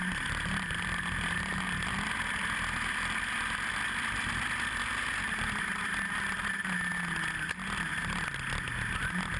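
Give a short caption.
USAC midget race car's four-cylinder engine at racing speed, heard from a camera mounted on the car. It is loud and steady, its revs rising and falling again and again through the corners.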